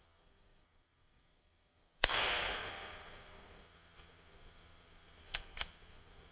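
A single shot from a Marlin .22 LR rifle: one sharp crack about two seconds in, followed by a hiss that fades over about a second. Two light clicks come about three seconds later.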